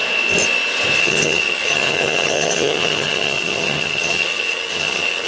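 Electric hand mixer running steadily with a high whine, its beaters whirring through cookie batter in a stainless steel bowl.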